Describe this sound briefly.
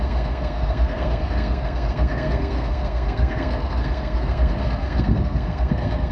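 GE ES44AC diesel-electric locomotive idling: its GEVO-12 V12 diesel engine runs with a steady low rumble and a steady whine over it.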